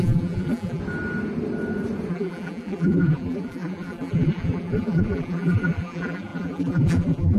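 A vehicle's reversing alarm beeps a single high tone at an even, repeating rhythm, with low rumbling and a few thumps underneath.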